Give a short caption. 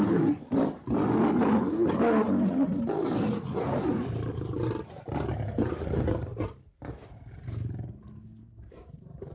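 Lions roaring.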